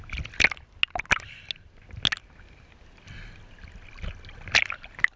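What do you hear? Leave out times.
Water splashing and gurgling around a camera carried by a snorkeler, underwater and at the surface.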